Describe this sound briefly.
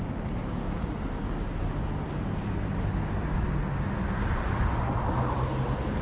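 Road traffic on a city street: a steady rumble of car engines and tyres.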